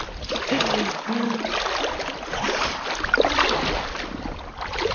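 Double-bladed kayak paddles dipping and splashing in the water as an inflatable tandem kayak is paddled along, with irregular water noise from the strokes.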